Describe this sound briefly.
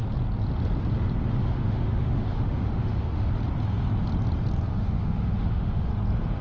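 2023 Triumph Bonneville Bobber's 1200 cc parallel-twin engine running at a steady cruise, mixed with wind rushing past the on-bike microphone.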